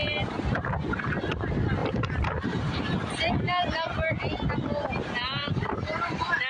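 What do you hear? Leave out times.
A woman talking over wind buffeting the microphone, which makes a steady low rumble under her voice.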